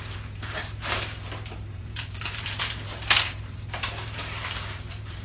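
Kraft paper and wood-wool packing straw rustling and crackling as a gift parcel is rummaged through and a paper-wrapped present is lifted out, in a run of short crackles with a sharper one about three seconds in.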